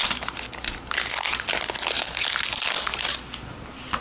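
Crinkling and crackling of a foil Pokémon booster-pack wrapper as it is handled and the cards are pulled out, in two stretches that stop about three seconds in. One small click follows near the end.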